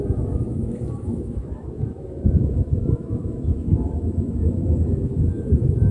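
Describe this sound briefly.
Wind buffeting the microphone.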